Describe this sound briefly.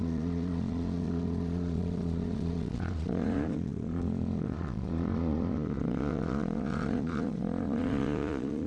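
Sport quad's 400cc single-cylinder four-stroke engine running at a steady cruise, heard from on board.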